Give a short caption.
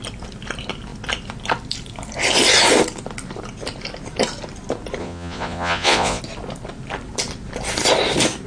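Close-miked chewing of tteokbokki with its chewy rice cakes, fish cakes and glass noodles.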